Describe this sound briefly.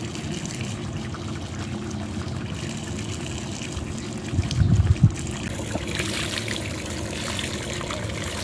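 Running water, a steady stream pouring and splashing.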